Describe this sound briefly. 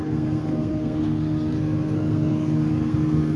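A parked utility truck's engine running at a steady idle, getting steadily louder as it is approached.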